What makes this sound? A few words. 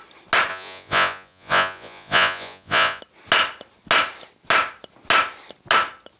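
hammer on anvil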